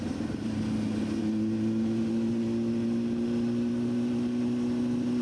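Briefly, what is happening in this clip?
Honda Hornet 600's inline-four engine heard on board while riding.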